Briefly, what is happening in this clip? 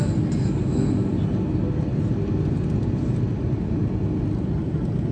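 Steady low rumble of jet airliner cabin noise in flight, the engines and airflow heard through the cabin.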